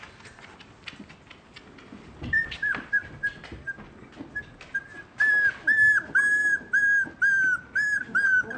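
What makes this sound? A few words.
puppy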